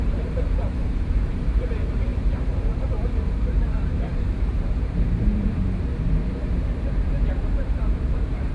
Chiang Kai-Shek Memorial Hall - Sound Test
Sound Test, Sony PCM D50 + Soundman OKM II